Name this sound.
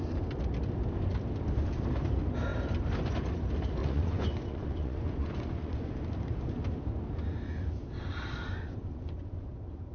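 car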